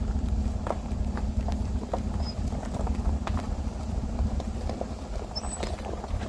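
A vehicle engine idling: a steady low rumble that starts suddenly just after the start, with a few faint ticks over it.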